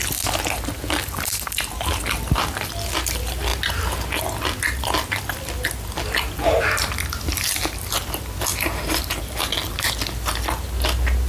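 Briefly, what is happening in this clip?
Close-miked crunchy biting and chewing of raw greens and crispy fried mushroom with sambal, sharp crunches coming one after another.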